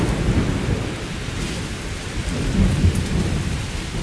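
Steady rain with rolling thunder, loudest right at the start and swelling again about three seconds in.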